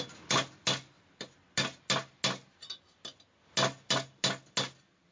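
About a dozen sharp metallic taps in quick runs of three or four, each with a brief ring: a metal hand tool striking a short copper pipe.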